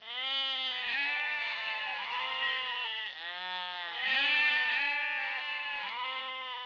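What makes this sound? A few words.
sheep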